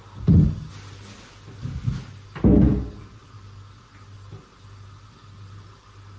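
Two heavy thumps at a kitchen counter, about two seconds apart, the second the louder; then only faint handling noise.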